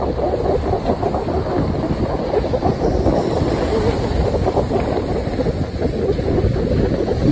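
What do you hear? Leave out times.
Steady rush of wind on the microphone mixed with skis sliding over groomed snow during a downhill ski run.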